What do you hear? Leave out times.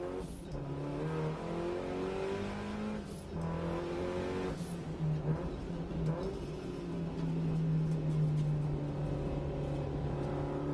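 Datsun 1600 race car's four-cylinder engine heard from inside the cockpit at racing speed. Its note climbs under acceleration and drops back off into corners several times over.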